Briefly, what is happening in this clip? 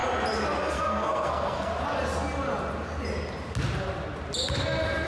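Basketball game sounds on a hardwood court.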